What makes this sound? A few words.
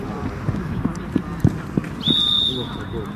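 football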